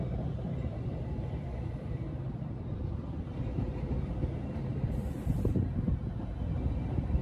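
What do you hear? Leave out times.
Metra commuter train's bilevel passenger cars rolling past the platform with a steady rumble and high metal squeals as the train slows.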